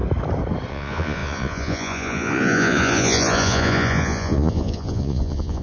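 Arrma Kraton 6S RC truck's brushless electric motor whining as the truck speeds past, swelling to a peak about three seconds in and fading as it drives away.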